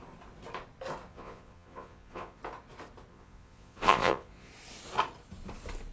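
Scattered light knocks and clatter of a box and supplies being handled, with a louder knock a little past halfway and another about a second later, between which comes a brief rustle.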